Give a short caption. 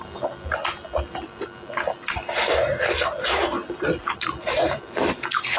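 Close-up wet chewing and lip-smacking of a person eating rice and beef curry by hand: a run of irregular squelchy mouth clicks.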